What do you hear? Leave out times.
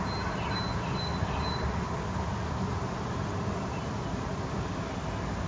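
Steady low hum of distant road traffic in a quiet residential area.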